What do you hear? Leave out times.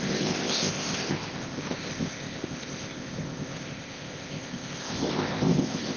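Sea surf breaking and washing over boulders and a pebble shore, a steady rush that swells and ebbs, with wind buffeting the microphone.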